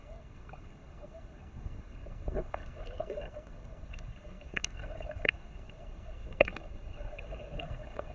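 Muffled water sloshing and gurgling heard from a camera held underwater, with a few sharp clicks about halfway through.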